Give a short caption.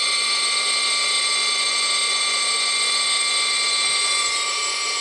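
Small battery-powered electric air pump of a homemade smoke machine running steadily with a buzzing hum, pushing smoke out through the hose.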